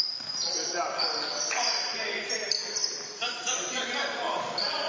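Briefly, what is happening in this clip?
Basketball game on a hardwood gym floor: a basketball bouncing and dribbling, sneakers squeaking and players calling out, all echoing in a large hall.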